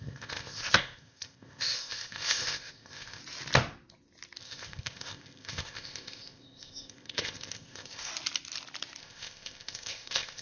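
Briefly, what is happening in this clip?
Maoam Bloxx candy wrapper being crinkled and torn open by hand.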